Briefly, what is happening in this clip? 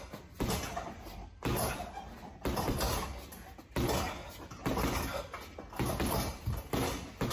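Boxing gloves punching a Metal Boxe heavy bag.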